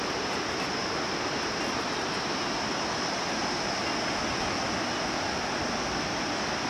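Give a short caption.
Steady outdoor rushing noise, like running water or wind.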